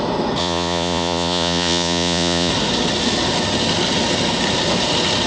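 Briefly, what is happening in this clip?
Propane camp stove burner running with a steady rush.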